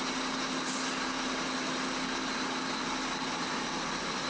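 Sinotruk Howo Max tractor head's 400 hp diesel engine running steadily at idle, heard from inside the cab as an even hum with one steady tone over it.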